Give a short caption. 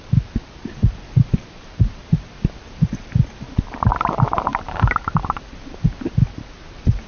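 Muffled underwater recording of a swimming diver.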